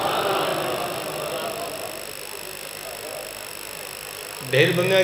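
A man's amplified speech through a microphone and loudspeakers pauses, its echo fading over the first couple of seconds. A faint steady background with thin high-pitched tones is heard in the gap, and his voice returns near the end.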